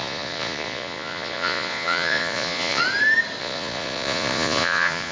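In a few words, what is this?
motorcycle horn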